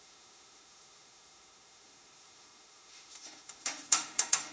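Washed rice being tipped from a bowl into a pot of boiling tomato stew: a quick burst of sharp clatters and splashes lasting about a second and a half, starting about three seconds in, over a low steady background noise.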